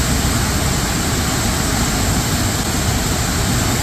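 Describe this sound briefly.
Walker Fountain's water jets splashing into the basin, a steady rushing of water over a low hum of city traffic.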